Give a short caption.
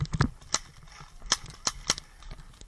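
Paintball marker shots.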